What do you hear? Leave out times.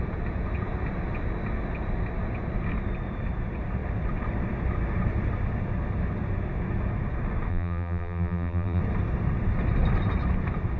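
Steady engine, tyre and wind noise inside a semi-truck's cab cruising at highway speed.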